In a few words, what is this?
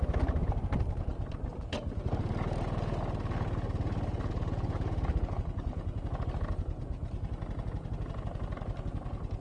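vehicle engine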